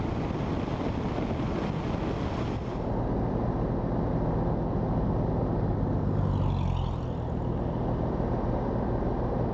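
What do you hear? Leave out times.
Cessna 172 at takeoff power during its takeoff roll and climb-out, with the engine and propeller drone buried under heavy wind rush on the microphone.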